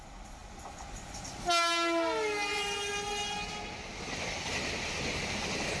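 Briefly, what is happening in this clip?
A fast freight train rushing past on the near track.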